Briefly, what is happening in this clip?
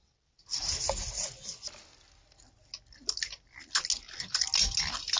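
Goat head and legs being scraped clean: bouts of quick scraping strokes separated by short pauses, with a few dull knocks.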